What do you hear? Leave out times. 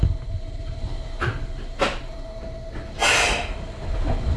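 Inside a Meitetsu electric train's cab at standstill: several sharp knocks and clicks over a steady electric hum.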